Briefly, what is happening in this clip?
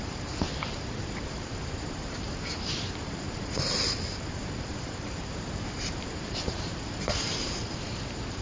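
Mostly near silence, broken by a handful of faint ticks and a soft rasp as a needle and embroidery floss are pushed and pulled through cross-stitch canvas.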